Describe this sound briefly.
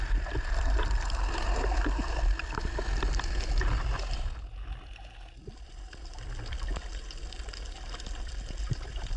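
Underwater sound picked up by a camera mounted with a speargun during a free dive: a steady low water rumble with scattered small clicks.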